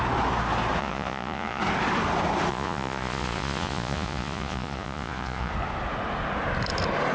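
Cars passing on a road, their tyre and engine noise swelling and fading three times, the last pass the loudest near the end.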